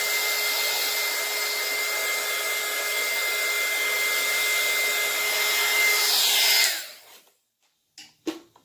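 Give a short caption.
Heat gun blowing hot air to dry acrylic paint on a rock: a steady rush of air with a high motor whine.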